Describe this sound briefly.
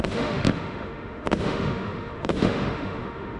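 Pyroworx Pearlescent 25-shot 30 mm firework cake firing.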